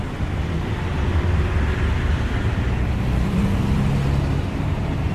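Steady low rumble of road traffic and running vehicle engines, heard from inside a stopped car.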